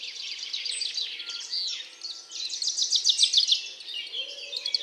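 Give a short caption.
Birdsong: several birds chirping and trilling over one another in a continuous chorus, with fast repeated trills.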